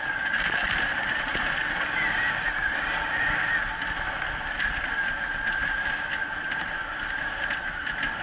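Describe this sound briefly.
Wheeled dryland dog-sled rig rolling along a dirt trail behind a running husky team: steady rolling noise with a faint wavering whine and scattered clicks and knocks from the ground.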